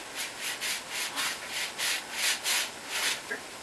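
Paintbrushes scrubbing acrylic paint onto stretched canvas: a quick run of short strokes, about four or five a second, that stops a little past three seconds in.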